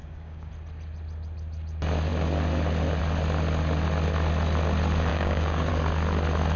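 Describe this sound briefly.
Xenon gyrocopter's engine and pusher propeller running steadily at taxi power.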